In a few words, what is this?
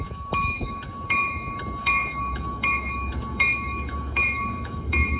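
diesel locomotive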